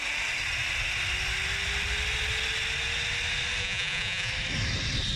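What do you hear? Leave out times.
Zipline trolley pulleys whirring along the steel cable, with heavy wind rushing over the microphone. The whine rises in pitch as the rider picks up speed, holds steady.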